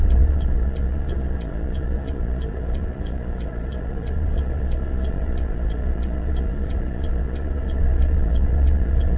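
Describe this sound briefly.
Low, steady rumble of a car idling, heard from inside the cabin, with faint regular ticking.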